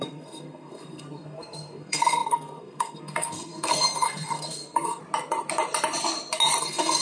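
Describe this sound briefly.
A metal spoon scraping and clinking inside a stainless-steel lota as the muddled mint and lemon are scooped out into a glass.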